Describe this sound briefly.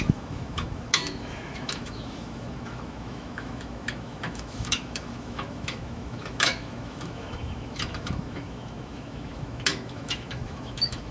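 Scattered metal clinks and taps of a screwdriver working against a Lexus IS300 rear brake caliper, prying out the brake pad retaining pin and its clip.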